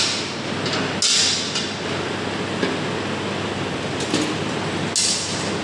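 Metal clinks and clacks of a tool and fittings as the auxiliary switch is unfastened and pulled out of a vacuum circuit breaker's operating mechanism. Three sharp knocks with a brief ring, right at the start, a little over a second in and about five seconds in, with a few lighter taps between, over a steady background hiss.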